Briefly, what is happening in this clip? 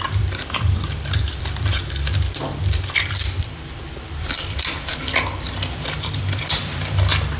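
Close-miked chewing and biting of seafood such as raw prawns and whelks, with frequent sharp clicks throughout. A steady low hum runs underneath.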